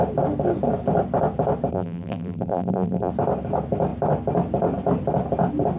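Soft graphite pencil shading on drawing paper: quick back-and-forth scratchy strokes, about five a second, with a short break about two seconds in.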